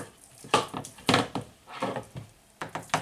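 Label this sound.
cake pan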